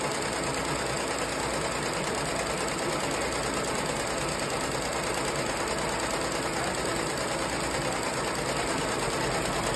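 Barudan multi-needle commercial embroidery machine running, its needle stitching a design into a hooped garment at a steady pace.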